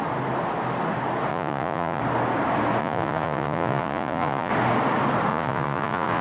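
Steady street traffic noise, a continuous hiss of passing vehicles that grows slightly louder, with a short click near the end.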